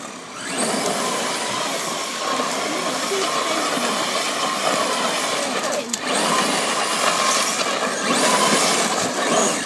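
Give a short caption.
FTX Carnage four-wheel-drive brushless electric RC truck driving hard on loose dirt.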